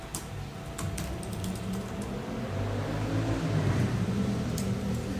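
A few scattered keystrokes and clicks on a laptop keyboard while a web page is brought up, over a low hum that swells through the middle.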